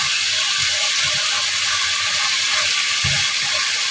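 Chicken feet in black pepper sauce sizzling in a frying pan as the sauce cooks down, a steady hiss. A spatula clicks against the pan as it begins.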